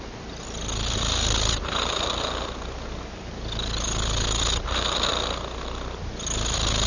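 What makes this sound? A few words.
cat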